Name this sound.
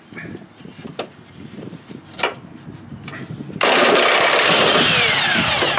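impact wrench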